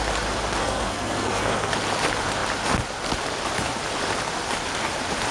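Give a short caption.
Rain falling through a woodland canopy onto leaves and undergrowth.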